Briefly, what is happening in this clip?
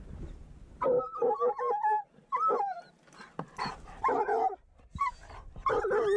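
Hunting dogs at a mink den under rocks.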